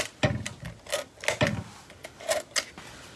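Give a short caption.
Paper and card stock being handled and pressed on a craft table.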